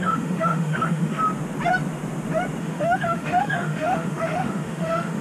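Rabbit hounds whining and yipping in a steady run of short, wavering calls, two or three a second.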